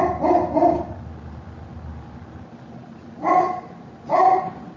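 A dog barking: three quick barks, then two more a few seconds later.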